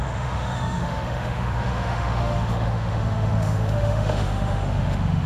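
Deep, steady rumble of V8 car engines idling at close range, growing slightly louder in the second half.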